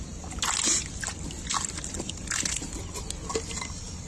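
Hands rummaging through wet mud, grass and water in a bamboo basket: a handful of short wet rustles and splashes, the loudest about a second in.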